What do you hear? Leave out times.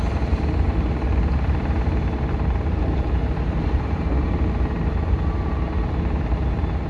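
Steady low engine rumble from cargo-handling machinery at a ferry berth.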